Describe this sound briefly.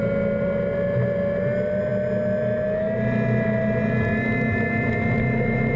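Seven Marine 557 supercharged V8 outboard running at high speed, with rushing water and spray.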